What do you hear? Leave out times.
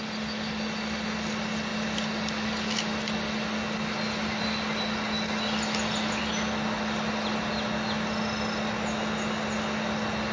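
GE Super 7 B23-7R diesel locomotives leading a coal train, their engines running steadily and growing louder as they approach.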